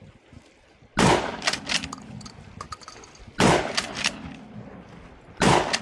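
Mossberg 590 pump-action shotgun fired three times with light target loads, about two seconds apart. Each shot is followed by a few quicker, sharp clicks.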